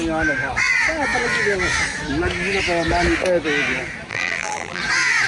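Crows cawing repeatedly, short harsh calls a second or so apart, with people talking in the background.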